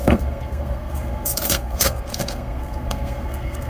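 A few small sharp clicks and taps, the loudest about a third of a second in and several more near the middle, from handling thin craft wire, a bead and a cast-acrylic chandelier piece, over a low steady hum.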